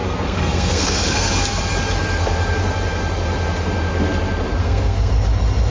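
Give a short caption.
Freight trains.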